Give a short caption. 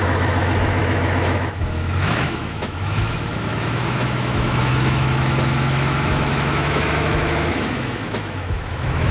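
Kirloskar HA 694 six-cylinder air-cooled four-stroke diesel engine running unmounted, with its exhaust coming straight out of an open manifold pipe.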